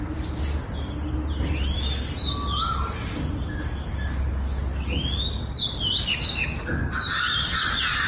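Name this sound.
birds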